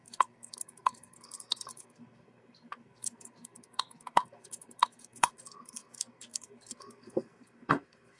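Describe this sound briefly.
Metal tweezers and a fine watchmaker's tool clicking and tapping against the movement of a vintage Rolex 6694 watch as it is worked on. The clicks are irregular and come more often as it goes on.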